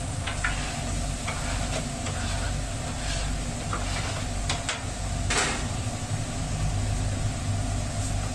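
Food truck flat-top griddle sizzling over a steady low mechanical hum, with scattered clicks and scrapes of a spatula and utensils; the most prominent is a short scrape about five and a half seconds in.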